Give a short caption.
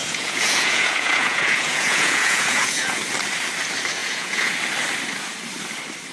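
Skis sliding and scraping over packed snow, with wind rushing over the microphone.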